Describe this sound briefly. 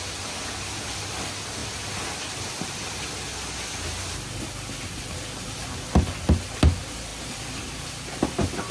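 Two sharp knocks.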